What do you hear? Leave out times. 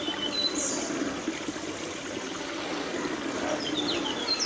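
Forest birds calling.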